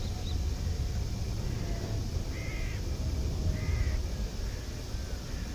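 A crow cawing twice, about a second apart, with a few fainter calls after, over a steady low rumble that slowly fades.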